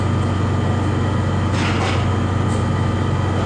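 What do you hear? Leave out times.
Supertec STP-618CII surface grinder running through its automatic step-grind cycle: a steady machine hum with several steady tones. It is in the fine-feed stage, taking tenth-thousandth cuts near final depth.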